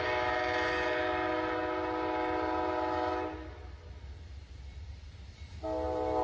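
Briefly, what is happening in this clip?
Locomotive air horn sounding two long blasts.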